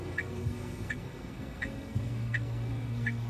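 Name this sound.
turn signal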